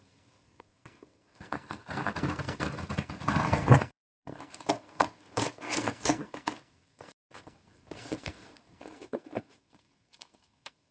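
A cardboard box being opened with scissors: the blade scrapes and slices along the packing tape, loudest for a couple of seconds near the start. Then comes a run of shorter scrapes and crackles that thins out as the flaps come open and the paper packing slip is handled.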